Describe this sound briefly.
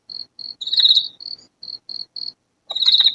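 Katydid calling.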